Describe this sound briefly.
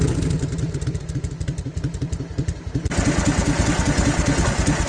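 Harley-Davidson Road King V-twin engine running through Supertrapp aftermarket mufflers.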